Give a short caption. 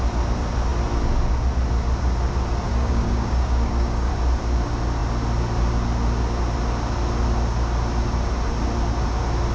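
Steady low rumble and hum of electric trains and traffic at a commuter rail station.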